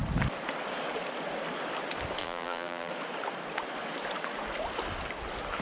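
Wind buffeting the microphone dies away about half a second in. A steady soft rush of breeze and small waves lapping on the rocky pond shore remains.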